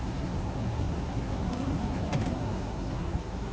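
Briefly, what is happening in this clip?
Steady road and tyre noise with engine hum inside the cabin of a moving 2011 Acura TSX, driving at speed on a wet, snowy highway.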